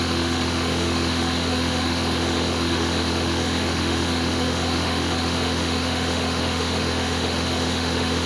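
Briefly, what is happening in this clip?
Steady low electrical hum with several fixed higher tones over it, unchanging throughout.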